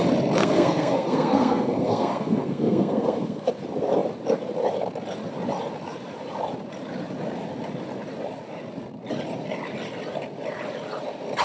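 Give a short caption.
Hand-cranked ice auger grinding and scraping as it bores through lake ice.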